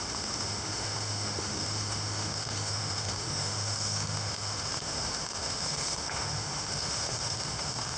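Steady rain falling on wet leaf litter: an even hiss with scattered ticks of single drops.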